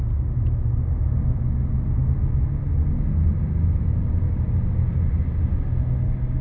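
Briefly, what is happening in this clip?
BMW 530d's straight-six turbodiesel engine and road noise heard from inside the cabin while the car is driven hard, a loud steady low drone. The engine note rises and falls a few times as the car accelerates and slows for corners.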